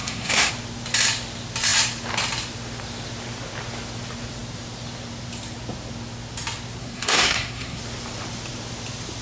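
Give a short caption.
Staple gun driving staples to fasten house wrap to a garage door frame.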